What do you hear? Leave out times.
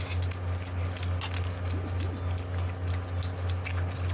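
A spoon clinking and scraping on plates, with scattered short clicks of cutlery and chewing mouth sounds while food is eaten. A steady low electrical hum runs underneath.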